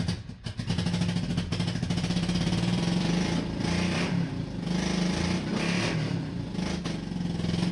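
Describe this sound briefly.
1984 Honda Shadow 700's V-twin engine running and revving unevenly, with several brief stumbles.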